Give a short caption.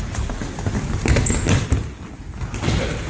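Football being kicked and bouncing on a wooden sports-hall floor, with players' running steps: several thuds.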